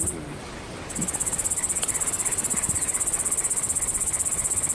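A cricket-like insect trilling high and steadily in rapid, even pulses. It breaks off for under a second near the start, then resumes.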